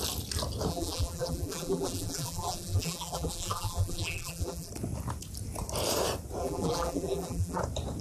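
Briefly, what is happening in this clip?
Close-miked chewing of rice and pabda fish curry, with many irregular sharp clicks and smacks.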